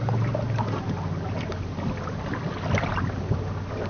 Molėtai, Lithuania, lake Bebrusai, boats
boats swaying at the shore of the lake...